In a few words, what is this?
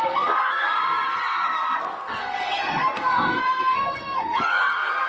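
cheerleaders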